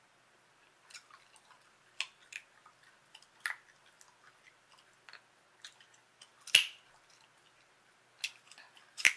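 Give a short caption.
Chewing gum being chewed with the mouth: an irregular run of wet smacks and clicks.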